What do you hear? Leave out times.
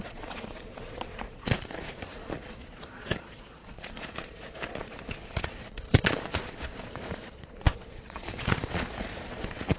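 Chunks of gym chalk crunching and crumbling as hands squeeze them in loose chalk powder.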